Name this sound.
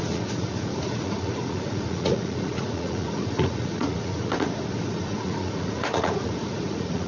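hum and clicks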